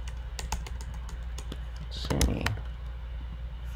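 Irregular clicking keystrokes on a computer keyboard as text is typed and deleted. A brief louder sound comes about halfway through, over a steady low hum.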